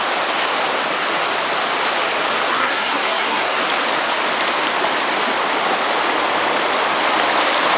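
Small rocky stream running over stones in shallow riffles, a steady rushing of water that grows slightly louder near the end.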